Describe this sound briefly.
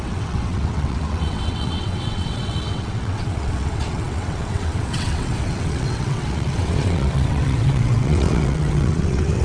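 Busy road traffic: a steady rumble of engines and tyres.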